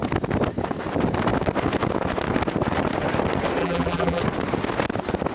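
Wind buffeting the microphone on the stern of a moving ship: a loud, rough rush with constant rapid crackling.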